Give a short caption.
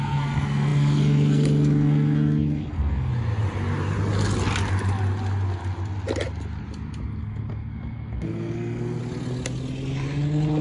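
Several performance cars drive out one after another, among them a Ford Fiesta ST, a Nissan Skyline and a Mercedes-AMG GT. Each engine revs and rises in pitch as the car accelerates past, with short lifts between cars.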